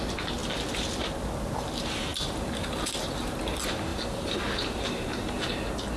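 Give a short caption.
A person chewing fried fish and corn rice while eating with her hands, with irregular small clicks and smacks from her mouth and fingers against the bowl, over a faint steady room hum.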